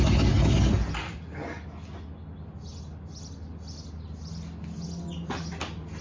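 A motorcycle engine runs loudly, then cuts off abruptly about a second in, during attempts to get the jump-started bike running. After that a faint steady low hum remains, with small birds chirping repeatedly.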